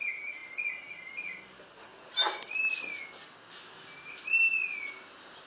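Recorded bird calls played through a laptop speaker: a quick run of short chirping notes, then single arched whistled calls about two and a half and four and a half seconds in. A short, sharp falling sound comes about two seconds in.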